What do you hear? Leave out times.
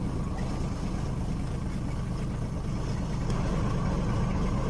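A steady, low engine-like drone that shifts in level a few times.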